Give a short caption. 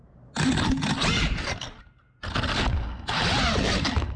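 FPV quadcopter's brushless motors whining in repeated bursts.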